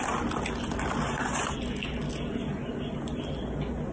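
Wet chewing and mouth sounds of someone eating, with a few sharp clicks, the loudest about one and a half seconds in.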